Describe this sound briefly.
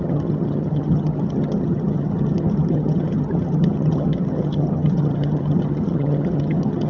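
Underwater ambience: a steady low rushing rumble of water noise.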